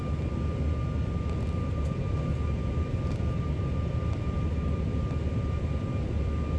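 Steady cabin noise of a passenger aircraft in flight, heard from inside the cabin: a dense low rumble of engines and airflow with a thin, steady whine above it.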